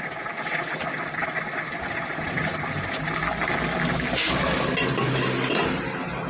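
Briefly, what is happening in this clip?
A glass pot lid being set on a simmering cooking pot.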